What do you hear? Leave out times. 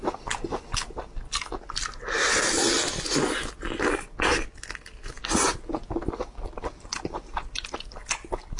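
Close-miked eating of a large raw prawn: wet sucking and slurping at the head and shell, with crunching, biting and chewing clicks in between.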